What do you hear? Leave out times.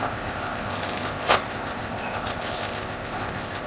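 Three sharp knocks from the sawmill carriage's headblocks as the lever is worked to set the log.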